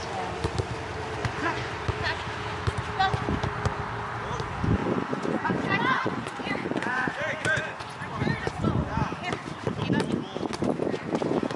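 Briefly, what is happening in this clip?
Soccer balls being kicked and passed on artificial turf, with repeated sharp thuds of ball contact. Players' running footsteps and voices calling across the field can be heard alongside.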